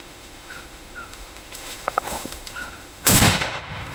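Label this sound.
gunshot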